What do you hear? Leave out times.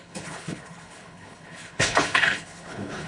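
A power drill's motor runs briefly and fades out.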